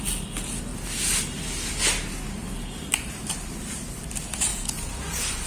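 Brown packing tape being pulled and torn off a rolled corrugated-cardboard parcel, with the cardboard rustling and crackling in irregular bursts and a few sharp clicks.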